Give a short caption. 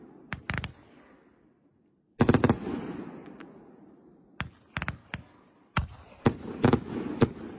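Aerial fireworks bursting overhead.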